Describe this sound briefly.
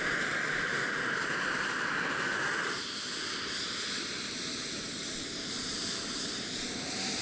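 Airbus H135 helicopter on the ground during start-up, its turbine engines and main rotor running.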